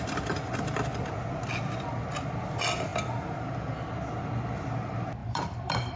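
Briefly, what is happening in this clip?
Kitchenware clinks and scrapes as a frying pan tips omelette-wrapped fried rice onto a plate.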